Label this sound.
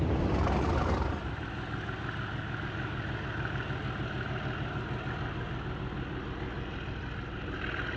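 diesel locomotive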